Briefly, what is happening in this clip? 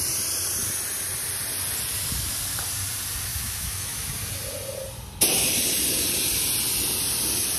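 Paint spray gun hissing as it sprays a truck frame rail.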